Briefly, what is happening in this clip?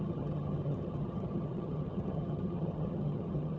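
Plastic electric kettle at a rolling boil, the water bubbling in a steady low churn.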